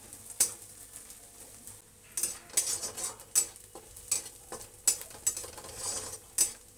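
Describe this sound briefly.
Steel spatula stirring and scraping chopped onions frying in ghee in a steel kadai.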